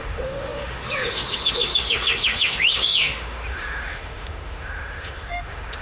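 Wild birds singing: one songbird's fast run of repeated high notes, ending in a flourish, is the loudest, from about one and a half to nearly three and a half seconds in, with fainter chirps and calls around it.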